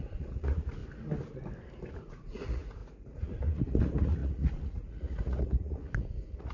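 Breeze buffeting the phone's microphone as a fluctuating low rumble, with scattered faint voices.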